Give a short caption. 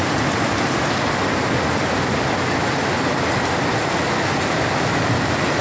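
Heavy rain pouring down onto a wet street, a dense, even hiss without a break.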